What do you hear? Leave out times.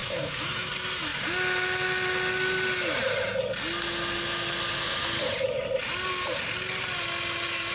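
Huina RC excavator's electric motors and gearboxes whining and grinding in short runs as the boom, bucket and turntable move, each run sliding up in pitch as it starts and down as it stops.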